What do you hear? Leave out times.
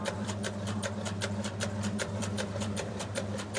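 Electric meatball-forming machine running.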